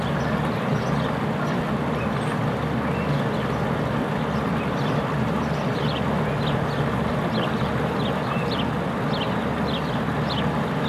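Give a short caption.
Small rock waterfall splashing steadily into a pond.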